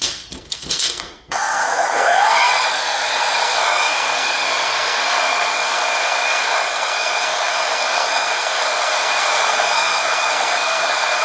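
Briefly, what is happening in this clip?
Milwaukee FUEL cordless miter saw with its dust-extraction vacuum running.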